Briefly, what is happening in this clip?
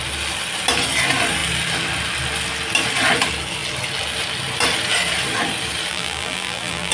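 Boiled noodles being stirred and tossed with vegetables in a kadai, a spatula scraping and knocking against the pan over a low sizzle.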